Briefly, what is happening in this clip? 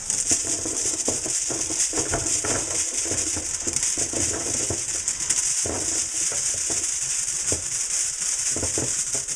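A continuous pour of US one-cent coins (pennies) cascading onto a growing heap of coins: a dense, steady clinking and jingling of many small metal coins striking each other.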